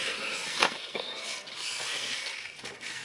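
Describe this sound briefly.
Losi LMT radio-controlled monster trucks racing on dirt, their brushless electric motors whining up and down in pitch with the throttle.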